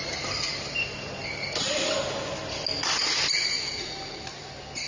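Badminton rally in a large hall: sharp racket hits on the shuttlecock, the clearest about three seconds in, with short squeaks of shoes on the court mat.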